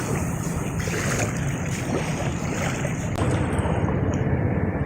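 Steady low wind rumble on the microphone over faint lapping of calm shallow seawater, a little louder from about three and a half seconds in.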